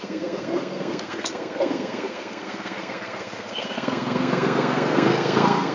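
An engine running steadily, with a low, rapidly pulsing note that grows louder about three and a half seconds in.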